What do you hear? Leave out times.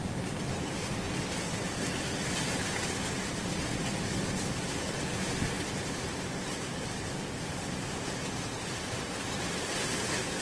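Strong storm wind blowing steadily, with gusts buffeting the microphone.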